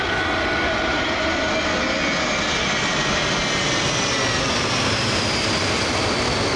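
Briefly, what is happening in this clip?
Airplane engine noise: a steady, loud rush with faint tones that glide slowly down in pitch.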